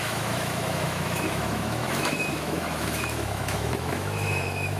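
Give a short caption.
Roll-caged off-road 4x4's engine revving up and down repeatedly under load as it crawls over creek boulders and up a steep bank.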